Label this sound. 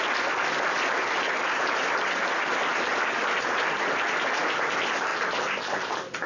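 applause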